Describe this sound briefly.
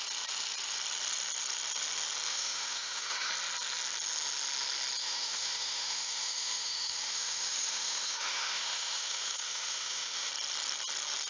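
Hand-held electric grinder running against a steel rail, grinding the rail to bare metal for a welded rail bond; the sound is steady.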